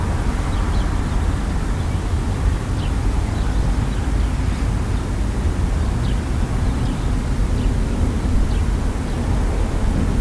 Weimar, Deutschland - nordOstPunkt
SeaM (Studio fuer elektroakustische Musik) klangorte - nordPunkt